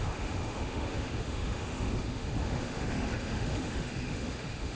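Giant Trance 3 29er mountain bike rolling fast down a dirt singletrack: a steady rough rumble of knobby tyres on dirt and rattling of the bike, with wind noise on the camera microphone.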